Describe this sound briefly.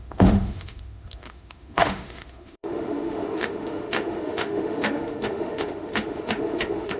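Slime being stretched, kneaded and pressed by hand, giving rapid sticky crackles, pops and tearing sounds.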